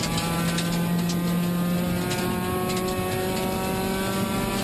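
Toyota Corolla 1.6 rally car's four-cylinder engine running hard at high revs, heard from inside the cabin. Its note climbs slowly, with a short break a little past two seconds in.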